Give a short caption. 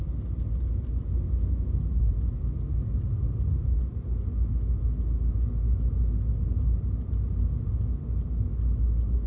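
Car in motion on an expressway: steady low road and engine rumble.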